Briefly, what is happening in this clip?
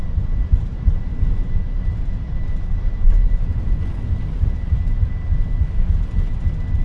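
Boeing 747-400 freighter's takeoff roll heard from the cockpit, with the engines at takeoff thrust: a dense, steady low rumble, jolting unevenly with the roll along the runway.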